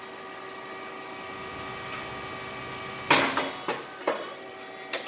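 Small round rice cake popping machine running with a steady hum. About three seconds in there is a sudden loud pop-and-hiss as the hot mould opens and releases a batch of 15 puffed cakes, followed by a few lighter clatters.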